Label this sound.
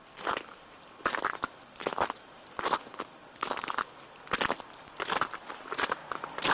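footsteps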